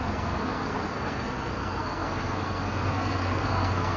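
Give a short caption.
City road traffic: a queue of cars and a bus running along a street.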